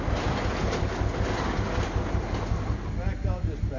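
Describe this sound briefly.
The 312 V8 of a 1957 Ford Fairlane idling with standard mufflers, heard at the exhaust: a steady low pulsing.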